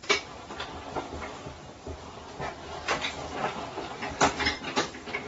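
Kaleido hot foil and die-cutting machine being hand-cranked, a plate sandwich feeding through its rollers. The mechanism gives faint clicks and ticks, one about half a second in and a quicker run of them in the second half.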